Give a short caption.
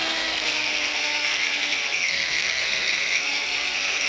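Electric drill-driver boring through green hazel wood with a long 8 mm wood bit.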